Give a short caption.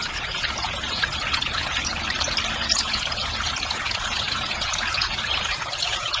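Shallow brook water trickling steadily, heard through a trail camera's microphone.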